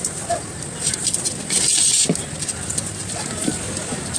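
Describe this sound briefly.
Insulated electric wire rubbing, scraping and clicking against a painted clay pot as it is wound and tied around the pot by hand.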